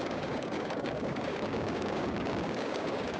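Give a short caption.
Steady wind rush and engine drone of a 2013 Porsche Boxster's flat-six cruising at speed, with wind buffeting the microphone.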